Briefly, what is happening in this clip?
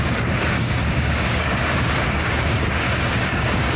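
Diesel-hauled ballast train running, a steady low engine hum under the rushing rattle of the wagons on the rails, while ballast is dropped from the hopper wagons onto the track.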